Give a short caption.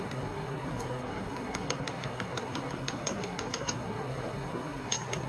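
Metal ultrasonic probe rods tapped rapidly with a small wooden mallet.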